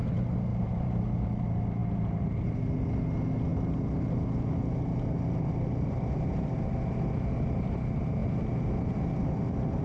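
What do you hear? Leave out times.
Honda Africa Twin V-twin engine running at a steady road pace.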